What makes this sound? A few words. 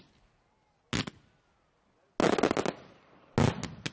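fireworks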